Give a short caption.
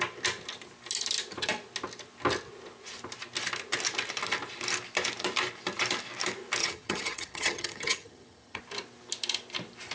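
Small screwdriver turning out the screws of a Landis+Gyr electric meter's plastic faceplate: irregular clicks and light scrapes of metal on plastic, in spells with short pauses.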